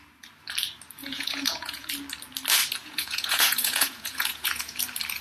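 Clear plastic wrapping crinkling and crackling as a USB charging cable is unwrapped by hand, with sharp snaps, the loudest about a third of the way in.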